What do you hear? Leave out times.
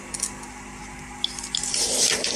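Old paper manual being handled.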